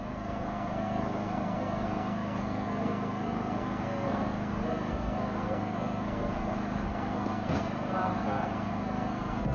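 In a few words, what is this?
crane engine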